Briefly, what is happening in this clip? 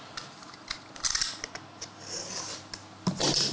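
Plastic shrink wrap being torn off a sealed trading-card box and crinkled in the hand.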